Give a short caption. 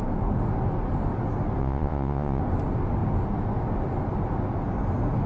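Steady tyre and road noise heard inside the cabin of a Porsche Taycan Turbo S electric car cruising on a wet road, an even rush with no motor sound standing out.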